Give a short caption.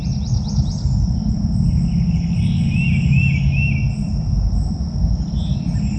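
Outdoor ambience: a steady high-pitched insect drone.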